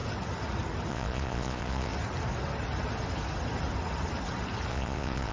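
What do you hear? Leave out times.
A single foaming fountain jet splashing down into its pool: a steady, even rush of falling water.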